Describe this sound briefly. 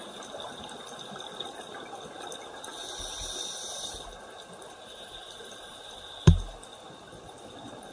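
Underwater recording of a scuba diver breathing.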